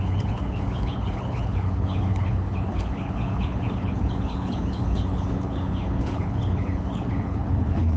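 Small birds chirping in quick runs of short chirps over a steady low hum; a louder low rumble starts near the end.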